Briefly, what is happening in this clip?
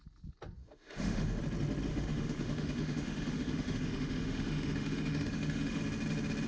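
Star Flight TX 1000 ultralight's engine and pusher propeller being started: a few short sputters.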